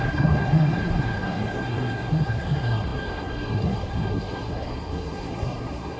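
Guangzhou Metro Line 4 L5-type (SFM37) linear-motor train pulling into the platform. The cars rumble as they roll past, under a steady high whine from its IGBT-VVVF inverter drive. The sound grows quieter as the train slows.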